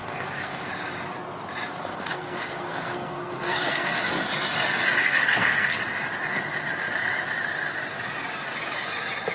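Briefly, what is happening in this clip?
Radio-controlled scale crawlers driving over dirt.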